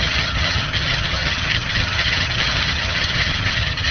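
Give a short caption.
Motorcycle riding at steady road speed: wind rushing over the rider's microphone on top of the engine's steady drone.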